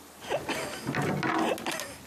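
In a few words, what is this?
human voice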